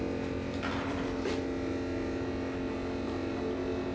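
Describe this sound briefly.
A small pump motor running with a steady hum while used engine oil is pumped out through a hose into a jug.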